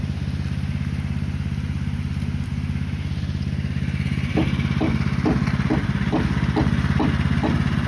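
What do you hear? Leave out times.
Portable sawmill's engine running steadily at an even, idle-like speed.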